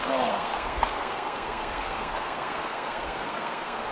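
Steady rush of stream water running over rocks.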